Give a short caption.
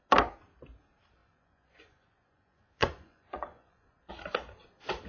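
Sharp knocks and clacks of a small trading-card box being handled and set down on a wooden tabletop.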